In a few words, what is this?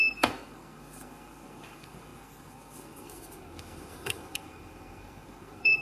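tube sealer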